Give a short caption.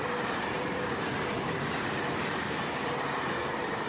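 A KTT double-deck passenger train hauled by a Lok2000 electric locomotive passing at speed close by. The wheels run steadily on the rails.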